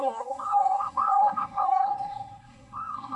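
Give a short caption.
Zebra dove (perkutut) cooing.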